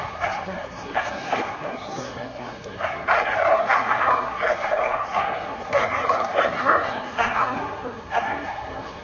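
A dog barking and yipping repeatedly in short, excited bursts, most densely from about three and a half seconds in, with a person's voice also heard.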